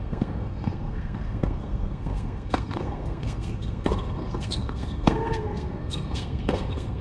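Tennis ball bounced a few times on a hard court before a serve, then the sharp pops of racket strikes in a rally, roughly one every second and a half, with ball bounces and shoe scuffs between them.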